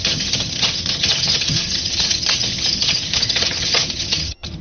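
Freshly poured cooking oil crackling and spitting in a hot black enamel frying pan: a dense run of pops and crackles that cuts off abruptly near the end.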